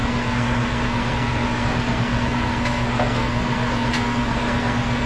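Steady room tone: a low electrical hum with a faint higher tone over even hiss, broken by a few faint clicks between about three and four seconds in.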